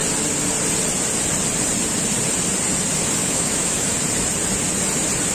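Waterfall rushing steadily over rock close by, with a constant high-pitched hiss above the roar.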